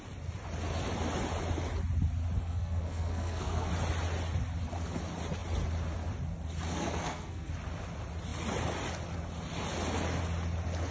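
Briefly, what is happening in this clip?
Surf on a sandy beach.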